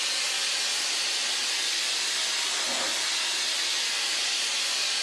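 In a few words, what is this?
hiss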